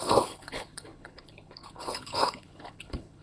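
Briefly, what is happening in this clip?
A person eating: chewing, with a few louder slurps from a small bowl held to the mouth.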